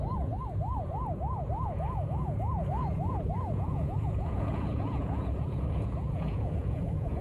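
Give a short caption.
Siren winding up in pitch.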